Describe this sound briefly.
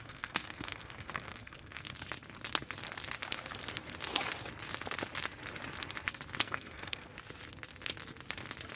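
Small wood campfire crackling and popping steadily, a dense run of sharp snaps.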